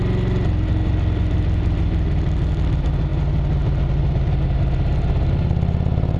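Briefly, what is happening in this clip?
1998 Harley-Davidson Road Glide's V-twin engine running under way, its pitch stepping and gliding down and back up several times with throttle and gear changes through the curves.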